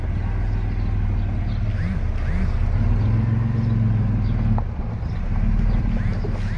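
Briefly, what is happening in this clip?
Engine of a crash-damaged 2002 Chevrolet Blazer running steadily as the truck is driven slowly.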